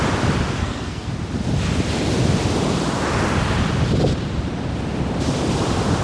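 Ocean surf breaking and washing up a sandy beach, a steady rushing noise that swells and ebbs, with wind buffeting the microphone.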